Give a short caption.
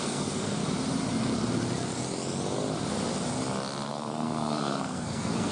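Busy road traffic on a wet road: motorcycles and large intercity buses passing, with tyre hiss on the wet asphalt.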